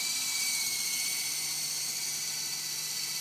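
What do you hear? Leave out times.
Volitation 9053 coaxial RC helicopter's electric motors and rotors whining steadily as it lifts off and hovers just above the ground.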